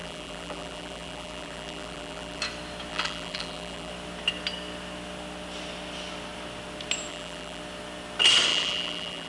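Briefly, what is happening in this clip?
Steel wrench and hydraulic puller fittings clinking together: a string of sharp metallic clinks, each with a short ring.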